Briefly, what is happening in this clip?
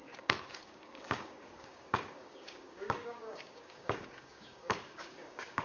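Basketball dribbled on a concrete driveway.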